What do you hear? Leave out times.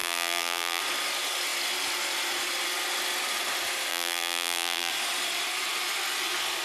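iRobot Roomba 560 robot vacuum running on a tile floor: the steady whir of its vacuum motor and spinning brushes, with a constant high whine.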